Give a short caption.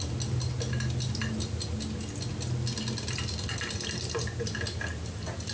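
Water trickling and dripping in a ceramic pet drinking fountain, with many small irregular ticks and drips and a few louder splashy patches.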